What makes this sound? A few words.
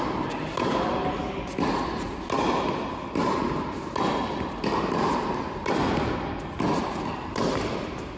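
tennis racquet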